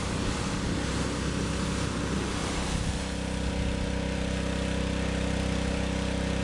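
Pressure washer running steadily, its engine note under the hiss of the high-pressure water jet spraying the mower.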